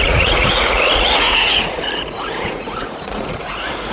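Arrma Typhon 3S RC buggy's electric motor whining under throttle as its ballooned tyres churn through snow, the whine wavering in pitch, then easing off and dropping away about two seconds in.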